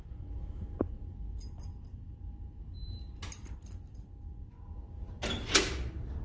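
Metal-on-metal clicks and a clank from a glass entrance door's handle and latch being worked as the door is opened. The loudest is a short, harsh clack about five and a half seconds in, over a low steady rumble.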